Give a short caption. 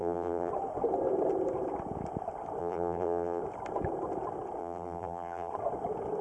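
Muffled underwater sound picked up by a submerged camera.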